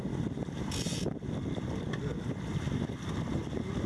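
Wind buffeting the microphone over the rush of water and the steady running of twin Yamaha 115 outboard motors as the boat moves under way, with a brief hiss about a second in.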